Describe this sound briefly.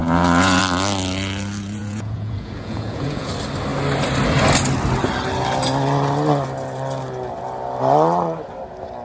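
Rally cars running flat out on a gravel stage, one after another: engines revving high and dropping back through gear changes several times as the cars pass and pull away.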